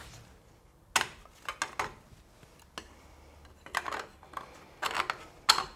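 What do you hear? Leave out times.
Irregular light clicks and knocks, about a dozen, of a wheel spacer and wheel being handled and fitted onto a car's hub.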